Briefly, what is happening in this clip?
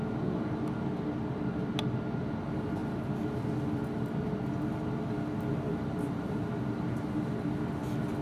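Steady mechanical hum over a low rumble, holding several fixed tones at an even level.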